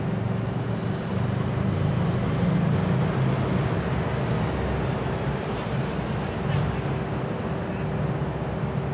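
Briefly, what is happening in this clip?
Steady low background rumble of outdoor urban noise, with a faint constant hum running through it.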